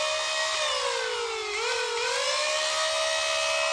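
Nerf Stryfe's flywheel motors spinning with the rev trigger held: a steady electric whine whose pitch sags slightly, dips briefly just under two seconds in, and starts to fall at the very end as the motors begin to spin down.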